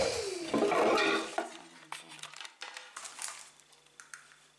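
A loud clatter as a camera is knocked over and rattles to rest, dying away over about a second and a half. Faint clicks and rustling follow.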